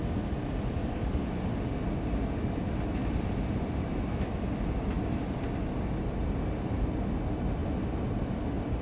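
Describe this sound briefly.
Steady cabin noise of an airliner in flight: engine and airflow noise heard from inside the cabin, even and heavy in the low end.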